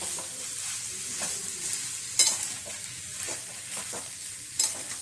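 Spatula stirring fish head and potato curry in a sizzling kadai: a steady frying hiss with sharp knocks and scrapes of the spatula against the pan, the loudest about halfway through and near the end.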